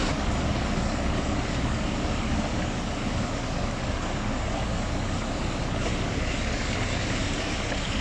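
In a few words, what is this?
fire engine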